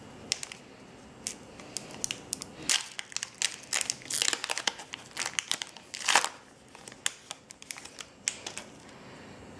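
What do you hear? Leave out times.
Foil wrapper of a Pokémon booster pack being torn and crinkled open by hand.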